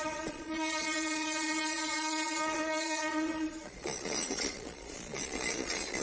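Southern Railway suburban electric multiple-unit train sounding one long steady horn blast, which cuts off about three and a half seconds in. After it comes the clatter of the wheels over the rail joints as the train runs by.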